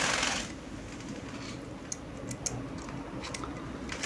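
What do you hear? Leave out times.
Small metal clicks and scrapes as a flat tool is fitted into the cam chain tensioner of a Honda CBR250R engine.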